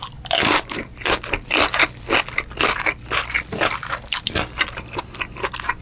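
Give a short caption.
A person eating spicy cold noodles with chewy horned turban shell meat close to the microphone.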